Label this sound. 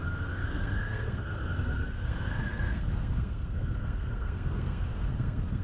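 motorcycle engine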